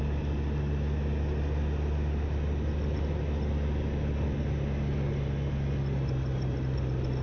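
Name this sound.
ATV engine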